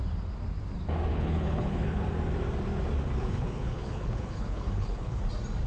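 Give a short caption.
City street ambience heard from a moving bicycle: a low rumble.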